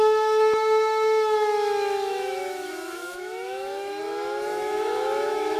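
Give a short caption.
Siren wailing, with many overlapping rising glides.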